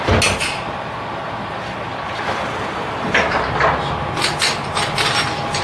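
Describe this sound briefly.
Diesel engines of a JR Shikoku 2000 series express railcar (Komatsu SA6D125H) idling, heard from inside the car's vestibule, cutting in sharply after a moment of silence.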